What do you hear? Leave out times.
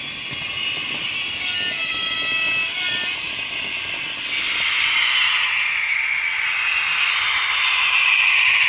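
HO-scale model train running on its track: a steady rolling hiss and rattle of small metal wheels on the rails.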